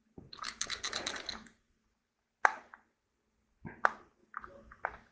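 Small screwdriver turning in a stuck screw in a plastic fidget cube: a scratchy, rapid clicking grind for about a second, then a few separate clicks.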